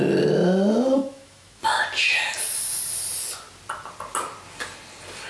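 A man's drawn-out wordless hum that glides in pitch, then a short hiss and a few faint sharp clicks, as of laptop keys being pressed.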